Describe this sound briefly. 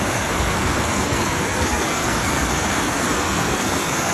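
Small waterfall splashing over rock ledges into a rock pool: a steady, unbroken rush of falling water.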